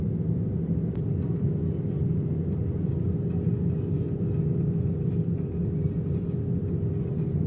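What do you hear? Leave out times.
Steady low drone of an airliner's jet engines and airflow heard inside the passenger cabin during the descent, with a constant hum and no change throughout.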